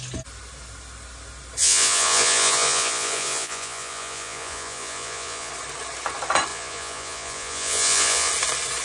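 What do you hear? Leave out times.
Vegetables frying and sizzling in oil in a large aluminium pot while a wooden spatula stirs them.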